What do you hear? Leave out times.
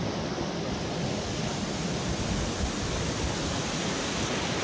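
A small rocky mountain stream running over riffles and little cascades: a steady rushing of water.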